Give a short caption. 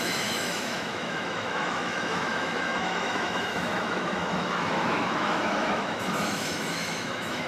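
SCT Logistics container freight wagons rolling past at close range, with steady wheel-on-rail running noise and a thin high squeal from the wheels.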